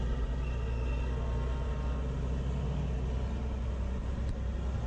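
Tatra 813 8x8 truck's diesel engine running hard and steady under load as it climbs a steep dirt slope, with a deep rumble.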